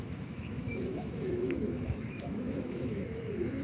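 Domestic pigeons cooing in a run of low, repeated phrases, with a couple of faint ticks.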